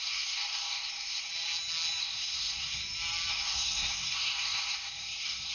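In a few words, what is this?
rotary tool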